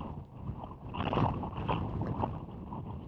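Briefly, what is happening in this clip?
Pickup truck rolling slowly over loose gravel.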